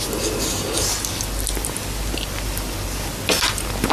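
Wooden spoon and fork handling saucy instant noodles, soft and quiet, with a few sharp clicks of the wooden utensils against the tray about three and a half to four seconds in.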